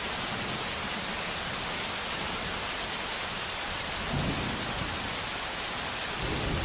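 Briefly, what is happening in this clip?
Heavy rain pouring steadily.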